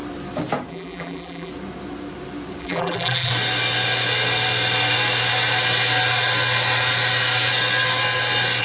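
Powermatic stationary woodworking machine switched on: about two and a half seconds in its motor starts and runs at a steady speed with a strong low hum and a whine, over a background rush with a few clicks.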